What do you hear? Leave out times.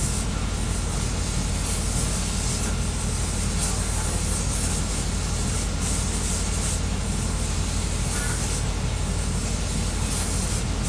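Voron 3D printer printing at high speed, a steady whirring hiss from its fans and motion system.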